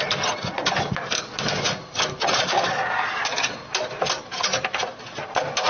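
Rapid irregular clicks, knocks and scraping of a PCI expansion card being pushed and worked into a motherboard slot inside a computer case.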